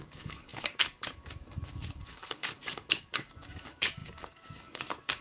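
A deck of oracle message cards being shuffled by hand: a quick, irregular run of soft card clicks and flicks.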